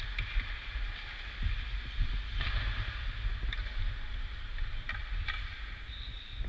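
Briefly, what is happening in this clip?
Ice hockey skate blades cutting and scraping the ice stride after stride.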